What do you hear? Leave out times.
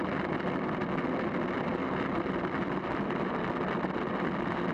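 Motorcycle engine running steadily while riding a dirt track, with wind rushing over the microphone.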